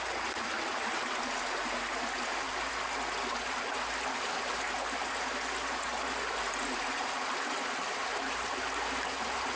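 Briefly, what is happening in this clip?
Stream water flowing steadily over rocks: an even, unbroken hiss of moving water.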